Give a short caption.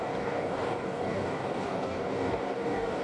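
A train running along the track, heard from the open side of the train: steady rumble and rolling noise of steel wheels on rail, with a few louder clatters over rail joints.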